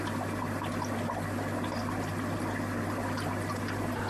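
Aquarium water trickling and bubbling, with scattered small droplet ticks over a steady low hum.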